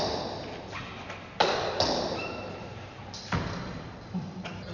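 Table tennis ball knocking against bats and the table, about six sharp knocks that each trail off slowly. The loudest come right at the start and about one and a half seconds in.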